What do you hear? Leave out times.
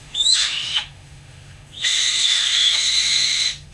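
Black-winged kite giving three harsh, high screeches: a short one.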